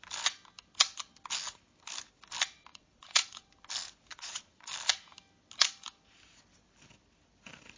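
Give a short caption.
LOMO LC-A compact 35mm film camera being worked by hand: runs of sharp mechanical clicks.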